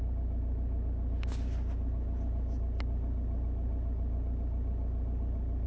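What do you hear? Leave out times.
Audi A4 B6's 1.9 TDI PD130 four-cylinder diesel idling, heard from inside the cabin: a steady low rumble that holds even throughout.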